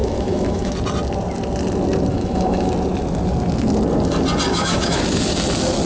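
Metal spatula scraping and clicking across the steel top of a Blackstone griddle as chicken thighs are slid off, with a cluster of scrapes about four and a half seconds in. A faint sizzle hisses underneath.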